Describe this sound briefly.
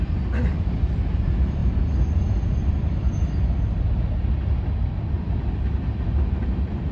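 Freight cars of a manifest train rolling past: a steady low rumble of steel wheels on rail, with a few faint high wheel squeals now and then.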